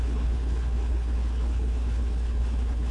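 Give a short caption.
Ventilation system blowing through a ceiling vent: a steady low rumble with a faint even hum over it.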